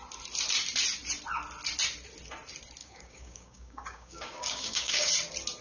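Dry, papery red onion skin crackling and tearing as it is peeled off by hand with a serrated knife, in irregular rustling bursts. A few faint short squeaks come through as well.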